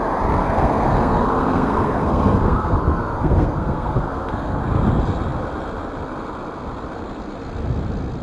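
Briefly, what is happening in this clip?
Bike riding heard from a chest-mounted action camera.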